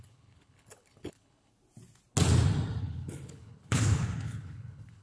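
Basketball bouncing hard on a hardwood gym floor: three sharp bounces a second and a half or so apart, starting about two seconds in, each echoing in the large empty gym.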